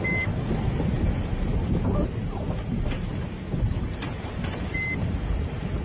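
Vehicle driving along a flooded track, a steady low rumble of engine and splashing water with a few faint knocks. Two short high beeps sound, one near the start and one about five seconds later.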